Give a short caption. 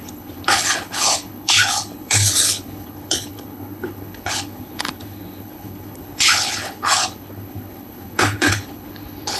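A metal spoon clinking and scraping against a pan as chicken pieces are stirred, in separate knocks.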